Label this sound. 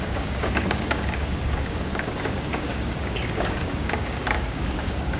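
mouse clicks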